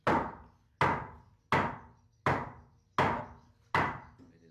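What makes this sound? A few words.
knocking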